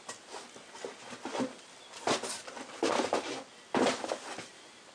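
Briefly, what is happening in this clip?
Fingers handling the plastic shrink wrap of a sealed trading-card hobby box: irregular crinkles, ticks and scratches.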